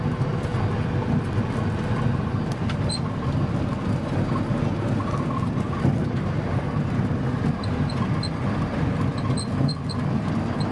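Jeep driving on a rough dirt road, heard from inside the doorless cab: a steady engine and road rumble.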